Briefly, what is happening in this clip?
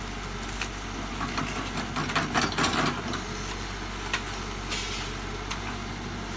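Caterpillar backhoe loader's diesel engine running steadily under load as the backhoe digs, with scattered knocks and clanks.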